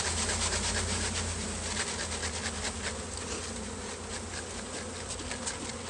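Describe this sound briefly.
Buzzing of a mass of honeybees being shaken out of a wooden package box into a hive, with a rapid run of light knocks and taps.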